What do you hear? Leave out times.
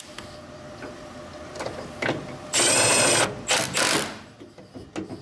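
Hand tools working bolts on a car's radiator support: a run of clicks, rattles and metal knocks, with abrupt breaks between short stretches.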